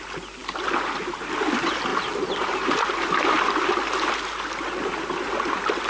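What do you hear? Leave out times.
Water splashing and sloshing as young African elephants roll and wallow in a shallow waterhole. It comes in uneven surges with small sharp knocks.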